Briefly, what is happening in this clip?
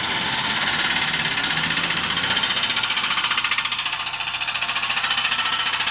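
Heard from inside the car, it pulls away from a stop.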